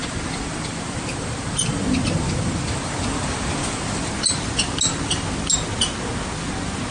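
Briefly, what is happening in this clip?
Irregular faint, sharp metallic clicks over a steady low rumble.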